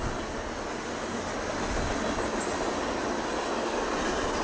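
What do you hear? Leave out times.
Freight cars of a long mixed freight train (tank cars, covered hoppers and centerbeam lumber flatcars) rolling past close by: a steady rumble of steel wheels on rail with repeated clicking as the wheels cross the rail joints.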